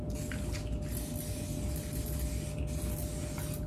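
Aerosol hairspray can spraying with a faint, weak hiss for about three seconds. The can is still about half full, but the owner thinks its pump is broken.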